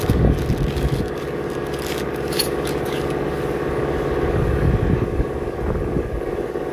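Plastic wrapping crinkling as it is pulled off a new KYB shock absorber, with light scrapes and a click as the shock is handled. Under it an engine idles steadily.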